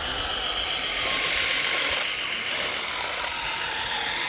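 Radio-controlled scale six-wheel dump truck driving on gravel, its electric drive and gearbox giving a steady mechanical whir.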